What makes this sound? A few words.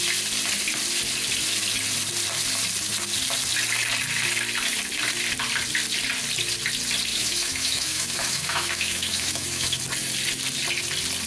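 frying fish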